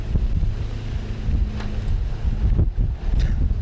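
Wind buffeting a camera microphone: a loud, uneven low rumble, with a faint steady hum under it that stops about halfway through.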